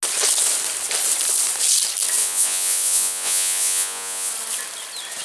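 Insects buzzing and chirping in a grassy summer meadow, starting suddenly just after the beginning, with a few short rustling noises, the loudest about one and a half seconds in.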